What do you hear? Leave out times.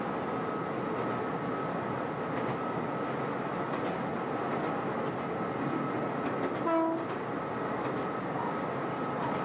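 Kobe Electric Railway 1100 series electric train running steadily, heard from the cab, with wheel-and-rail noise and a steady whine that rises slightly in pitch.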